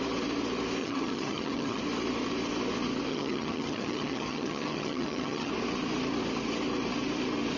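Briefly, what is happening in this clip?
DASWELL BMM 4-26 automatic concrete hollow-block machine running: a loud, steady mechanical din from its motors and press.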